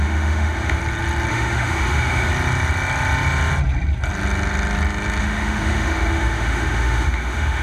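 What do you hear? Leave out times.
MG KY Special racing car's engine running hard under way, its revs climbing again and again as it accelerates.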